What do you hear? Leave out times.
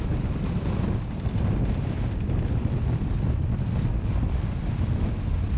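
Wind buffeting the microphone of a camera mounted on a moving car, a steady low rumble with the car's road noise mixed in.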